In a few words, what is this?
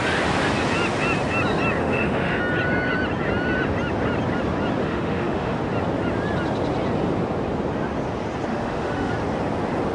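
ocean waves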